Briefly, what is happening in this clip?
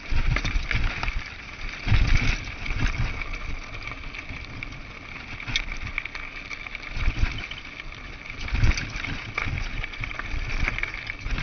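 Mountain bike rolling down a rocky dirt singletrack: continuous tyre and chassis rattle over gravel and stones, with several sharper jolts scattered through as the bike hits rocks.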